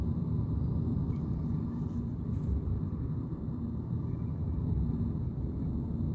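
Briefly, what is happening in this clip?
Car in motion heard from inside the cabin: a steady low rumble of engine and road noise with no distinct events.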